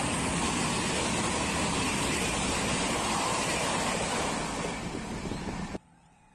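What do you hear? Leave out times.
Indian Railways express train running through a station at speed.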